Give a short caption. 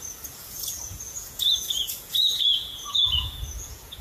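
Small birds chirping and twittering in short high calls.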